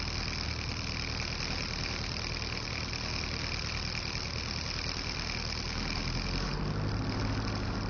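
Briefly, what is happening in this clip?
Single-engine light aircraft's piston engine running on the ground, heard from inside the cockpit.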